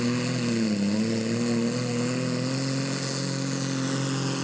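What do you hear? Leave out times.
Deutz-Fahr diesel tractor at full throttle, dragging a weight-transfer pulling sled, its engine under heavy load.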